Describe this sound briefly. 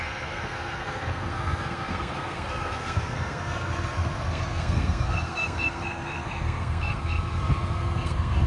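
Outdoor ambience: a low rumble of wind buffeting the microphone over the steady hum of a vehicle engine in the distance.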